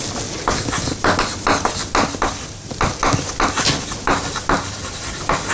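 Chalk writing on a blackboard: a string of short, sharp taps and scratches, about two a second, as letters are chalked onto the board.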